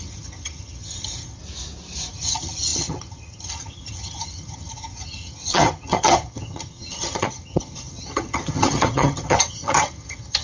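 3D-printed plastic tower section and plastic hose being handled: rubbing and scraping as the hose is pushed and pulled through the part, then a cluster of sharp plastic knocks and clicks in the second half as the section is fitted and twisted to lock.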